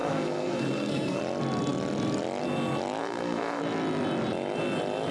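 Several cruiser motorcycles revving as they ride slowly past, their engine pitch rising and falling over and over.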